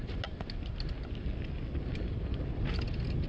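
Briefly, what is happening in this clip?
Mountain bike rolling down a rocky dirt trail: tyres over dirt and loose stones with small rattles, and wind rumbling on the camera microphone.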